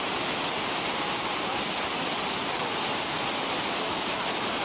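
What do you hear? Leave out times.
Massive waterfall at Iguazu Falls' Devil's Throat: a loud, steady, dense rush of falling water.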